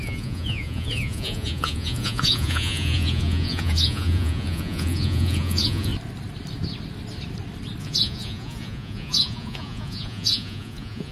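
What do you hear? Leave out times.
Small birds chirping over and over in short, high, falling notes.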